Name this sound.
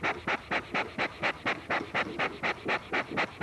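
bee smoker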